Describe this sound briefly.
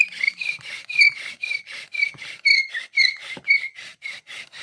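Bow drill in use.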